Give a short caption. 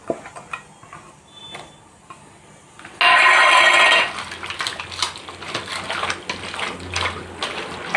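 Hands mixing raw chicken pieces with wet masala paste in a stainless steel bowl, with soft squelches and light knocks against the bowl.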